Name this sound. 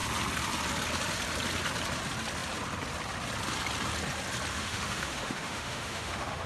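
water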